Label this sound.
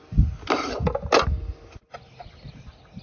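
knife chopping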